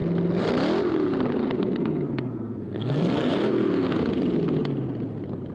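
Front-engine dragster's engine revved twice, each rev rising steeply in pitch and falling away, with a few sharp pops.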